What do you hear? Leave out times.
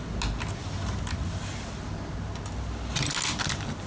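Small plastic kit parts of a Strandbeest model clicking and tapping as pieces are slotted in and turned by hand to lock: scattered light clicks throughout, busier in a few short bunches.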